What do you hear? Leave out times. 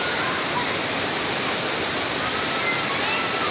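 River water rushing steadily over a low weir, with faint, distant voices of people in the water.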